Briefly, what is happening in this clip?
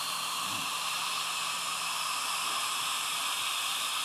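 Dental saliva ejector suction tube hissing steadily in the patient's mouth.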